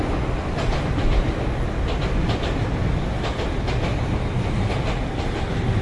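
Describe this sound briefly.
JR Chuo-Sobu Line local train passing on an elevated railway viaduct.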